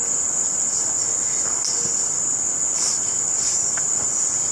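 Steady high-pitched chorus of crickets, with one sharp click about two seconds in.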